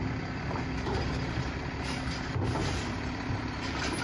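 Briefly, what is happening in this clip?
Mack LR garbage truck's engine idling steadily while its Heil Rapid Rail automated side-loader arm dumps a cart into the hopper, lowers it back to the curb and retracts. Hydraulic whine.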